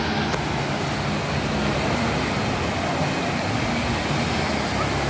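Wave pool running: a steady rush of churning, breaking water, with a faint low hum underneath.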